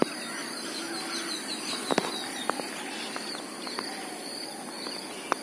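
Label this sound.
fish splash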